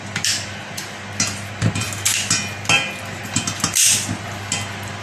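Kitchen scissors cutting raw chicken over a stainless steel colander: irregular snips, clicks and metal clinks against the bowl, with the sharpest knock about three and a half seconds in.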